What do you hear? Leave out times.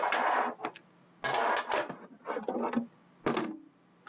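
Hockey card box and its foil-wrapped pack handled on a wooden desk: sharp clicks and knocks as the box is set down and opened, short rustles.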